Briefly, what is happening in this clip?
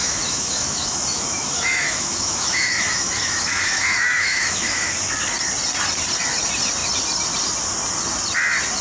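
Budgerigars chirping now and then.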